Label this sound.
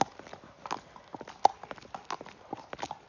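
horse hooves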